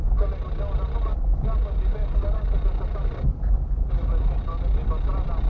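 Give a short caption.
In-cabin road noise of a car driving slowly over a rough, potholed road.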